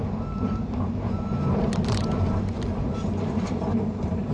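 John Deere 350G excavator's diesel engine running steadily, heard from inside the cab. A nearby machine's reversing alarm beeps repeatedly through the first few seconds, and there is a sharp clank about two seconds in.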